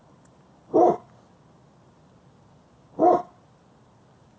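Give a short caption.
A dog barking.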